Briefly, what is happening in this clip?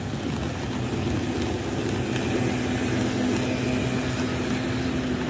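N scale model trains running, a steady whir of small motors and wheels rolling on rail.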